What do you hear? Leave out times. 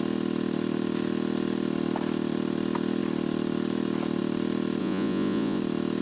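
Polaris Ranger 500 UTV's single-cylinder engine idling with a steady, fast low throb.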